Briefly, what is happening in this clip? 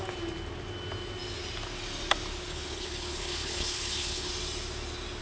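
Telehandler's diesel engine running steadily, a low rumble with a constant hum, with about seven sharp clicks scattered through it and a few short swells of hiss.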